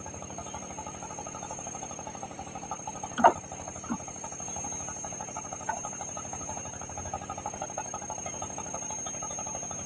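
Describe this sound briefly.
Steady, rapidly pulsing chorus of insects from the riverbank vegetation.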